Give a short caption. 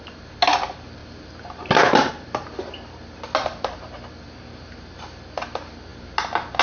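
A metal spoon scooping sugar out of a container and knocking against it and the pot, heard as a few short clinks and scrapes spread out.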